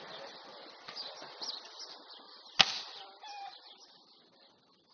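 A single sharp smack of a hand striking a volleyball, a little under three seconds in, over faint bird chirps.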